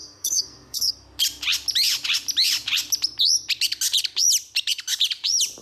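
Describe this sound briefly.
Long-tailed shrike (cendet) singing a fast, dense run of chirps, trills and varied imitated phrases, with a few brief pauses.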